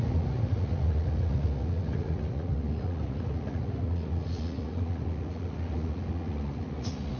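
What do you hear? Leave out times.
Scania N230UB bus's five-cylinder diesel engine, heard from inside the passenger saloon as the bus drives. Its low drone swells and eases several times as it pulls and backs off, with road noise and a few knocks and rattles from the bodywork.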